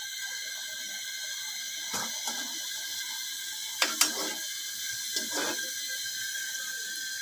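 Luchi dough deep-frying in hot oil in a karai, with a steady sizzle. A metal slotted spoon knocks and scrapes against the pan a few times, loudest about three and a half seconds in.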